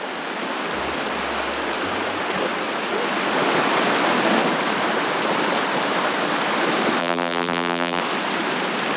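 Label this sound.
river rapids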